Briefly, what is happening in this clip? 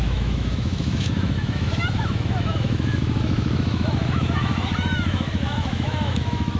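A motorcycle engine running steadily on the move.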